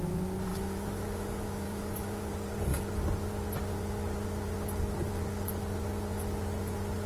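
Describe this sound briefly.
Steady low electrical hum and hiss.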